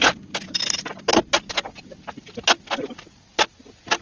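Irregular metallic clinks and knocks of tools on steel at the truck's rear bumper and hitch as they are unbolted, a handful of sharp strikes with quiet gaps between.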